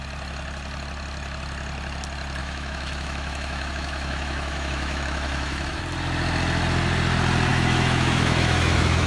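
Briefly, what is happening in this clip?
John Deere tractor's diesel engine running steadily under load as it pulls a disc plough through dry soil. It grows gradually louder.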